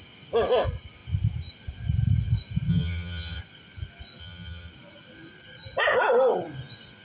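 A dog barks three times, short barks that drop in pitch, near the start, about half a second in and again past the middle. Insects chirp steadily, and there are a few low muffled rumbles in between.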